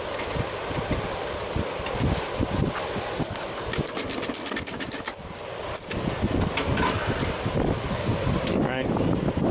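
Socket ratchet clicking rapidly, about nine clicks a second for just over a second midway, as a mower blade bolt is run into a new deck spindle; a few single clicks and knocks of the tool follow.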